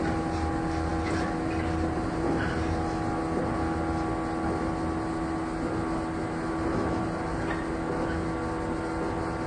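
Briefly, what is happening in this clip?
Onboard running sound of a JR 115 series EMU motor car (KuMoHa 115): the DC traction motors and gears hum at a steady pitch over the rumble of the wheels, with occasional knocks from the track.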